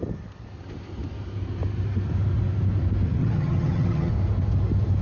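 York gas package unit's draft inducer and blower running with a steady low hum, getting louder about one and a half seconds in as the access panel comes off.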